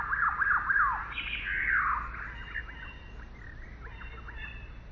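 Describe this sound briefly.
Several songbirds singing and chirping.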